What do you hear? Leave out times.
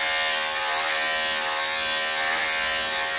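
Wahl electric pet clippers buzzing steadily as they shave through a Persian cat's thick coat.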